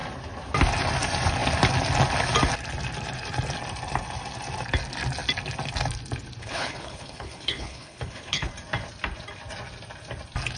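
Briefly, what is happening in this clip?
Wooden chopsticks stirring a thick cooking onion mixture in an enamel pot, scraping and lightly tapping against the pot over a soft sizzle.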